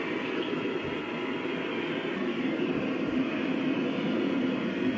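A steady, loud rushing noise that cuts off suddenly near the end.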